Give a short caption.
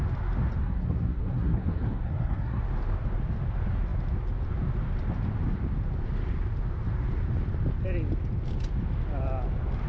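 Steady wind rushing over the microphone of a camera on a moving bicycle, with traffic noise from the causeway road alongside.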